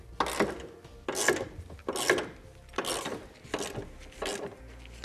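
Hand socket ratchet clicking as it tightens bolts, in repeated strokes about every three-quarters of a second.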